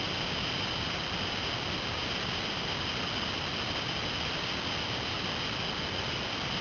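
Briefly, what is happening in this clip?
A Kawasaki ZR-7S motorcycle running at a steady speed, heard mostly as loud, steady wind rush and road noise on the microphone over the engine. There is no revving or change of pace.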